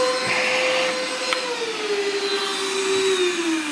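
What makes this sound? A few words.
handheld vacuum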